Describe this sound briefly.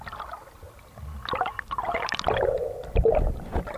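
Water sloshing and gurgling around an action camera held underwater, heard muffled through its housing.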